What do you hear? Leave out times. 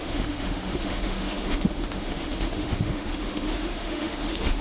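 Road noise and rattle from a Gary Fisher Tassajara mountain bike rolling over rough asphalt, picked up by a camera on a tripod taped to its handlebars: a steady rushing noise full of small clicks and jolts.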